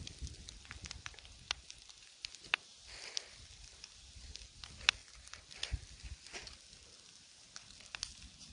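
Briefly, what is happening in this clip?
Bacon and eggs frying in a pan over a small wood campfire, with scattered sharp crackles and pops over a faint sizzle.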